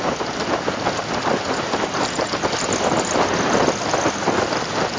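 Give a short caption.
Road noise from a vehicle driving over a rough dirt track: a dense, steady crackle and clatter of rattling and gravel.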